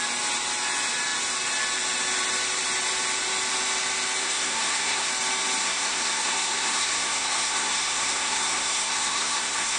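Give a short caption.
Micro turbojet engine winding down after shutdown.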